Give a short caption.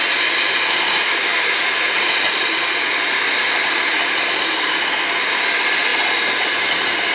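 Electric hand mixer running steadily at one speed, its beaters whisking raw eggs to a froth in a glass bowl.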